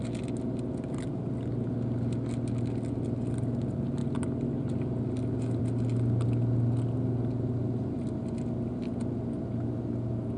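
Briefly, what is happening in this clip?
Cats crunching dry kibble: scattered small crunches and clicks throughout, over a steady low mechanical hum.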